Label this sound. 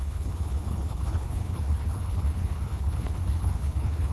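rumble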